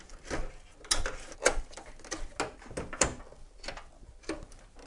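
Cables being unplugged and pulled out of a desktop PC's open metal case: an irregular run of clicks, knocks and rustles as plastic connectors and ribbon cables come free and brush against the chassis.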